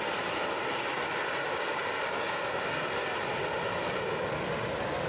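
A twin-engine jet with rear-mounted engines flying past overhead, its jet engines giving a steady, even noise that does not rise or fall.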